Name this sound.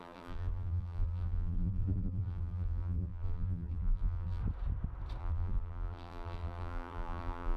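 wind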